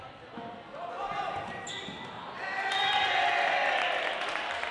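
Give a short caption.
Sounds of an indoor volleyball rally in an echoing gym: players and spectators calling out over one another, with sharp hits and low thuds of the ball and feet on the hardwood floor.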